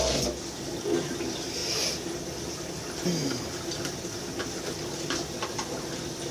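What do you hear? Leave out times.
Bullet-style personal blender running while pressed down, churning beef heart, seafood and vegetables into a thick paste.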